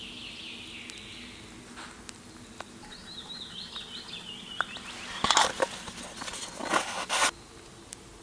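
A small bird singing quick falling trills twice. Then, a little past halfway, two short bursts of rustling and scraping as ground coffee is shaken from a tin into a camp kettle.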